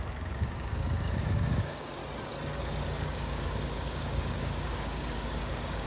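A 2013 Ford Focus ST's turbocharged 2.0-litre EcoBoost four-cylinder engine idling, heard over the open engine bay. The revs swell briefly and drop back about one and a half seconds in, then it runs at a steady idle.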